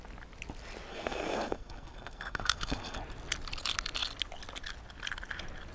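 Close-miked eating sounds: chewing early on, then from about one and a half seconds in many small crackles and clicks as the shell of a boiled partially incubated egg is cracked and peeled off by hand.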